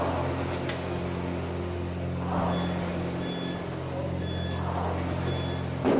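Air rowing machine's fan flywheel whirring, with a rushing swell about every two seconds as each stroke spins it up, over a steady low hum. About five and a half seconds in there is a sharp knock and a louder rush.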